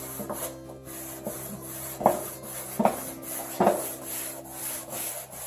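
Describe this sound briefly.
A pumice grill brick scrubbing the wet, hot stainless steel top of a Kitchen Queen wood cook stove, rasping back and forth in quick repeated strokes.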